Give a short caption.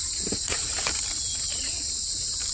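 Steady high-pitched chorus of crickets or similar insects.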